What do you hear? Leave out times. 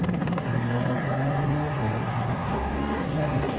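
Vespa PX scooter's two-stroke single-cylinder engine running on the move.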